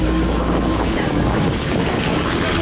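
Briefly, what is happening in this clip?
A small propeller aircraft passing overhead.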